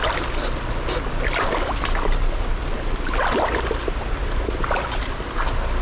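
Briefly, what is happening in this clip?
River water sloshing and trickling, with irregular crackly splashes.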